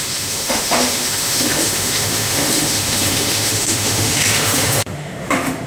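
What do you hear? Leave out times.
Masala-coated cauliflower florets deep-frying in hot oil in a steel kadai: a steady sizzle with a few clinks of the metal slotted spoon.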